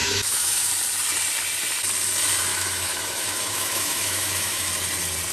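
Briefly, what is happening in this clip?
Chicken breasts sizzling in hot olive oil in a stainless steel pot.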